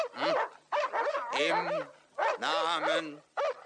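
Dogs barking and yelping repeatedly, in short calls that rise and fall in pitch.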